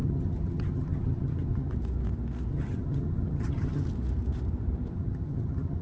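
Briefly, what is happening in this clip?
A car driving along, heard from inside the cabin: a steady low rumble of engine and tyre road noise.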